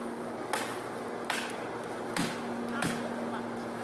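A mattock's blade chopping into the wood of a tree stump: four sharp chops, a little under a second apart.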